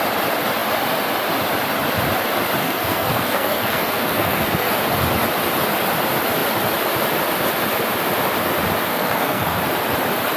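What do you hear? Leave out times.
Steady rush of water from a rocky mountain stream's waterfall and cascades.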